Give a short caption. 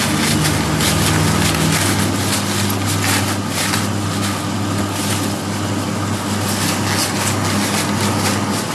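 Paper towel rustling and crinkling in short, irregular bursts as raw chicken wings are patted dry in a plastic bowl, over a steady low hum.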